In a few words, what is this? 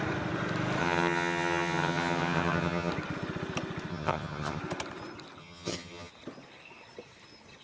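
engine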